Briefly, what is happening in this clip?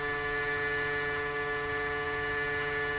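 Steady hum of quarry plant machinery, a stack of even tones with no speech.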